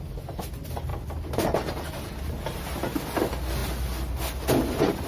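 Large flat-pack cardboard box being handled and lowered onto a concrete floor: cardboard rustles and scrapes, loudest about one and a half seconds in and again near the end.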